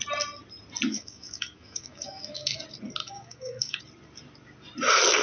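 Balut eggshell being cracked and peeled by hand: scattered small clicks and crackles of the shell. Near the end comes a loud noisy rush lasting about a second.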